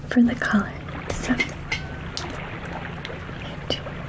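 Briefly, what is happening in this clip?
Small toy gems clicking softly against each other and against fingertips as they are picked one at a time from a palm and counted.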